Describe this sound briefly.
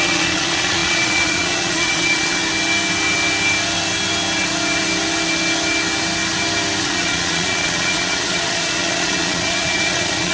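Steady whir and hiss of a C.R. Onsrud CNC router's running machinery, its vacuum hold-down pumps and dust extraction, with a steady hum and a high whine.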